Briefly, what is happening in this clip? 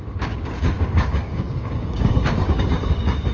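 Hiroshima Electric Railway 1000-series Green Mover LEX low-floor tram passing close by, with a steady low rumble from its wheels on the rails and a run of irregular sharp clacks as they cross the track joints.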